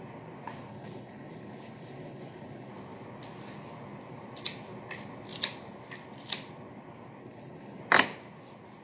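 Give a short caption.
Light clicks and taps of a box and craft materials being handled on a counter, over a steady background hum.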